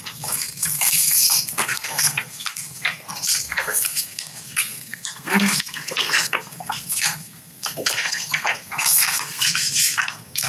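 Sheets of paper rustling and being shuffled close to the microphones, an irregular run of crackles with a few soft bumps.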